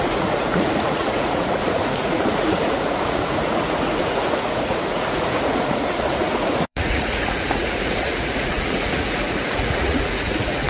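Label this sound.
stream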